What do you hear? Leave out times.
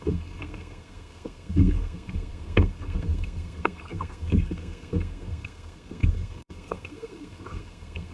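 Water slapping against a Hobie Outback kayak's hull on choppy water, with irregular low thumps and a scattering of sharp knocks.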